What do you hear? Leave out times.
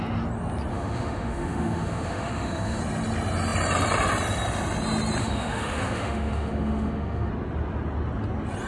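Radio-controlled trophy truck running on asphalt.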